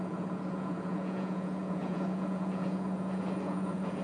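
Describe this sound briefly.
Diesel railcar running, heard from inside the cabin.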